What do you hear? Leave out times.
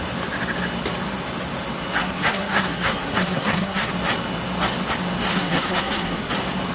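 Pencil scratching on paper.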